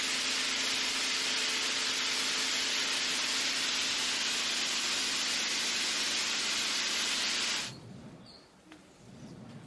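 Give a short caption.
Greenhouse spraying rig misting the rows of pepper plants.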